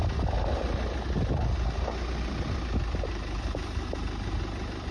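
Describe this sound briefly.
An engine idling low and steady, with scattered faint clicks and knocks.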